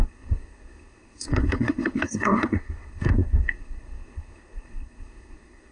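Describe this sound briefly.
Computer mouse clicking.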